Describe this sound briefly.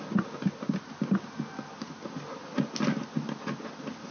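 Hands rolling and pressing play dough flat on a wooden tabletop: irregular soft thumps and pats, with a few sharper taps among them.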